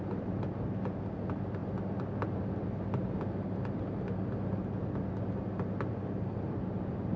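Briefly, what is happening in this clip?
Iveco truck's cab while cruising on the highway: steady engine drone under road and tyre noise, with scattered light clicks and rattles.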